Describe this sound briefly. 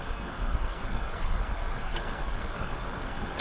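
Steady rushing background noise with a low rumble and a constant high-pitched insect drone.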